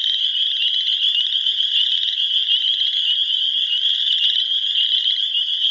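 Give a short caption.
A dense, steady chorus of high-pitched trilling calls, many animals calling at once without a break.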